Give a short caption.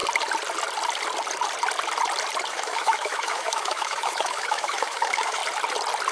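Running water trickling and splashing steadily, light and without a deep rumble.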